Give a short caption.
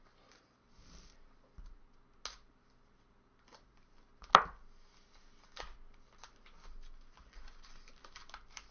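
Packaging being torn and crinkled by hand.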